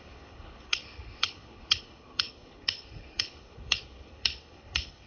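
Hammer striking a metal ground stake, driving it into the ground: nine even blows, about two a second, each with a short metallic ring.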